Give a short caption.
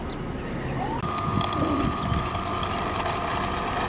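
Electric motors of a radio-controlled Ju 52 model airplane whining steadily at takeoff power, growing louder as it rolls and lifts off.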